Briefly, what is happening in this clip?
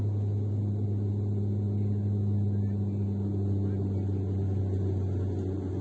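Cabin noise of a turboprop airliner in its climb after takeoff: a loud, steady engine-and-propeller drone with a low hum.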